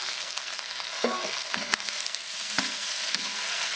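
Food sizzling in a hot, oiled iron wok while a metal spatula stirs and scrapes it, with a few sharp clinks of spatula on wok.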